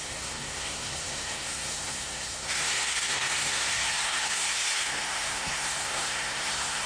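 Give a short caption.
GWR 'Large Prairie' 2-6-2T tank locomotive No. 4160 letting off steam.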